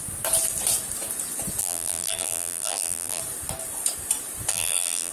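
Steel ladle stirring fennel and mustard seeds in hot oil in an aluminium pot. It clinks and scrapes against the pot about a dozen times, some strikes leaving a short metallic ring, over a faint sizzle of frying oil.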